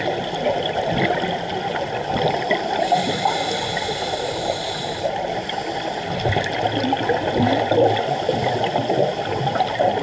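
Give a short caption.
Underwater sound through a GoPro's waterproof housing: a steady, muffled crackling and gurgling.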